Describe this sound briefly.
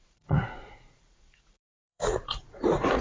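A person chewing a bite of chocolate bar close to the microphone.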